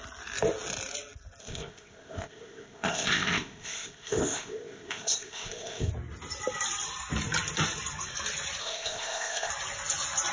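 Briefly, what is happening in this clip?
A few scattered knocks and clicks as the aluminium pressure cooker full of chopped vegetables is handled.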